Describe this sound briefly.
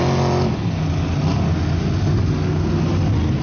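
Lifted mud truck's engine running loud as it churns through a flooded mud pit.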